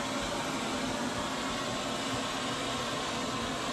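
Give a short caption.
Propane torch fed from a gas cylinder, burning with a steady rushing noise as its flame singes the hair off a hanging goat carcass.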